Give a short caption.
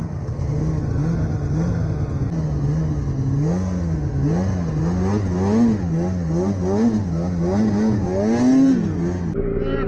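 Snowmobile engine revving up and down over and over as the sled is ridden.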